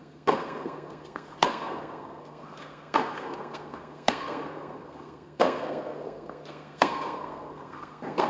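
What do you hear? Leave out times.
Tennis rally.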